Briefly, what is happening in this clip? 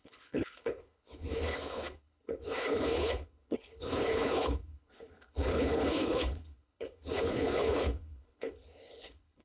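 A freshly sharpened carving gouge paring a strip of wood, testing its edge.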